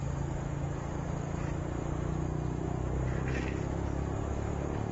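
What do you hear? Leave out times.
Steady high-pitched insect buzzing over the low rumble of an Alsthom diesel-electric locomotive as it draws slowly closer.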